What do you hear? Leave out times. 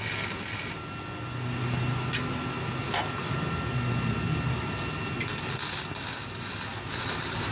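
Electric arc welder buzzing and crackling with a steady low hum while welding a seam on a sheet-metal roof curb.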